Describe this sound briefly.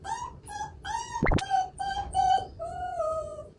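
A black mame-shiba puppy whining in a string of short, high, wavering whimpers, impatient to get at treats.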